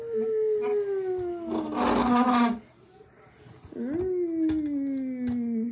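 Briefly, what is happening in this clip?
A child's voice imitating car engines. There are four drawn-out vroom sounds, each falling in pitch as if the car revs and slows. A short hissy burst closes the first one, and a few sharp clicks come between the third and the fourth.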